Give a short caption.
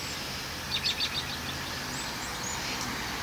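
Low steady rumble of a slowly moving car.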